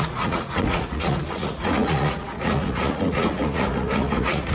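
A large slick chisel (a 2.5-inch Barr slick) pushed by hand across the wooden tenon cheek, paring with a series of short, faint scraping strokes. It is cleaning the ratty finish off a tenon roughed out by the kerf method.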